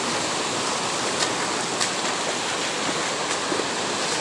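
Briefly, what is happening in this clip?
Sea surf washing and rushing over a rocky reef shore, a steady hiss of moving water, with a few light clicks.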